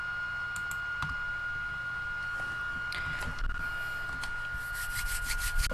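Scattered clicks of a computer mouse, then a quick run of clicks and rustles near the end, over a steady high-pitched whine and a low rumble.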